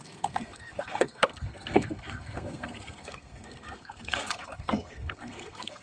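A fishing net being hauled hand over hand out of the sea over the side of an outrigger boat: wet net rustling and water splashing and dripping, with scattered knocks against the boat.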